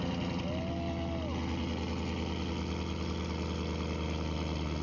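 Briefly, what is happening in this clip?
Chevrolet Corvette C7's 6.2-litre LT1 V8, fitted with long-tube headers, running loud and steady at a cold-start idle just after it catches.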